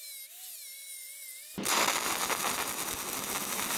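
An angle grinder whines faintly as it cuts a groove in the steel. A little under two seconds in, a stick-welding arc with 1/8-inch 7018 rod strikes and runs on with a steady, louder crackle and sizzle.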